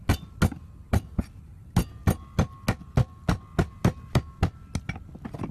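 A cleaver repeatedly whacked down on garlic cloves against a wooden chopping block, crushing them: sharp knocks about three times a second, turning to lighter taps near the end.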